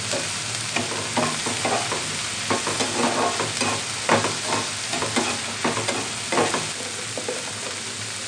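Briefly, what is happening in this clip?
Diced onion and bell peppers sizzling in hot olive oil in a frying pan.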